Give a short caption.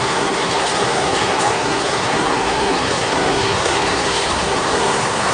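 Mine-train roller coaster climbing a lift hill: the lift chain clanks steadily and the anti-rollback ratchet clicks under the train.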